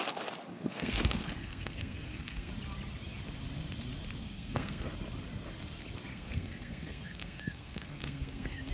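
A brief rustle of tent fabric being folded, then faint, sparse crackles and pops from a small smoking twig fire over a low steady rumble.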